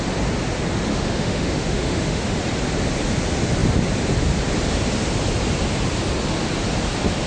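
Sea waves breaking against a rocky cliff, mixed with wind on the microphone: a steady rushing noise.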